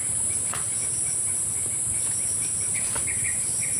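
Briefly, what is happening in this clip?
Insects droning steadily at a high pitch, with a faint, rapidly pulsing chirp above and scattered short chirps lower down.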